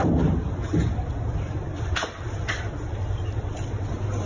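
Knife cutting a small seer fish on a wooden chopping block: a heavy thud a moment in, then a few short sharp knife taps against the block, over a steady low hum.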